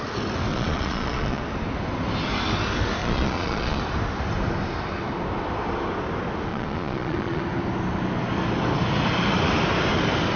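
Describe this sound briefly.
Jet aircraft noise.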